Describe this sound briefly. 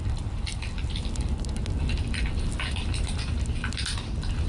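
Wood fire in a fireplace crackling: irregular sharp pops and snaps over a low steady rumble.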